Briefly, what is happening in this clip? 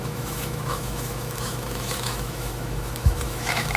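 Paper cups handled by a baby: irregular light taps, knocks and scrapes of the thin paper as the cups are squeezed, rubbed and bumped together, over a faint steady hum.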